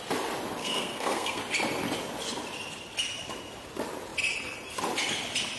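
Tennis ball struck by rackets and bouncing on a hard court during a doubles rally: a string of about eight sharp pops at uneven intervals, starting with the serve, with players' footsteps on the court between them.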